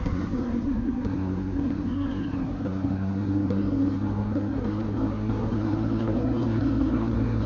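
Motor scooter's small single-cylinder engine running under way, its note slowly rising as it gathers speed from about two and a half seconds in, over a low rumble of wind on the helmet microphone.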